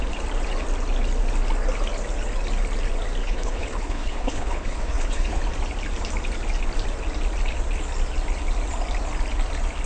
little streamlet omthe side of the city